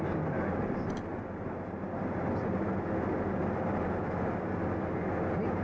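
Steady engine and road noise heard from inside a vehicle cab driving at highway speed.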